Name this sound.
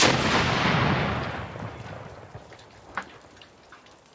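explosion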